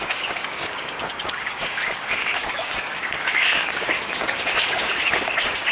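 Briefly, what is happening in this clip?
A flock of common starlings chattering and calling together, with wing flaps and splashes as they bathe.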